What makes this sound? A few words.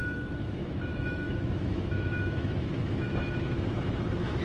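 locomotive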